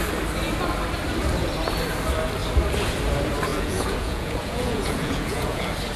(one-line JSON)
{"title": "Aarau, Kirchplatz, Transport, Schweiz - Kirchplatz 2", "date": "2016-06-30 14:13:00", "description": "Preperations on the Kirchplatz for the Maienumzug, something rolling over the cobble stones. The bell tolls a quarter past two", "latitude": "47.39", "longitude": "8.04", "altitude": "381", "timezone": "Europe/Zurich"}